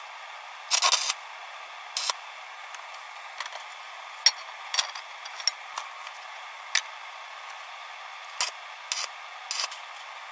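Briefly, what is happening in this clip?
Metal pipes clinking and clattering as they are handled, set down and knocked against a steel block: scattered sharp knocks.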